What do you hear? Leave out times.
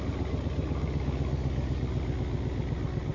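Boat engine running steadily at constant speed, a low drone with a fast even pulse.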